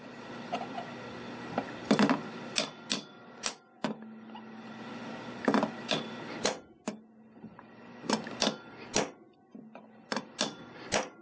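Hammer striking a steel punch held against a wire rope ferrule, crimping the sleeve onto the rope. About a dozen sharp metallic taps come in quick groups of two to four, with short pauses between the groups.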